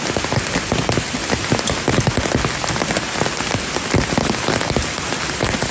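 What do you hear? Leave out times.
Steady rain, with many close, sharp raindrop taps landing irregularly over a constant hiss.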